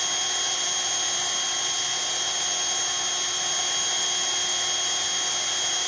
Sound effects > Objects / House appliances
Vacuum Cleaner 01
The Rode M5 microphone was placed 12 inches above a small handheld vacuum cleaner, which was turned on and allowed to run for about two minutes. Those sounds were captured using a Zoom H4N multitrack recorder; and soon thereafter normalized using Audacity.